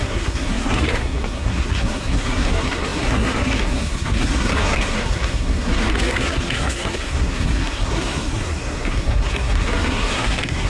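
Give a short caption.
Mountain bike descending a rough trail, heard through a GoPro action camera: a steady low rumble of wind and tyre noise, broken by frequent rattles and knocks as the bike runs over bumps.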